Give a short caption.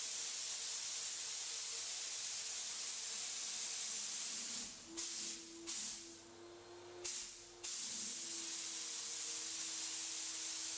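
Graco HVLP 9.5 turbine spray outfit spraying: a loud, steady hiss of air and atomised paint from the gun over the steady hum of the turbine.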